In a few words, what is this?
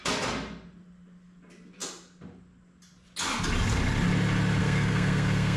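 skid-steer engine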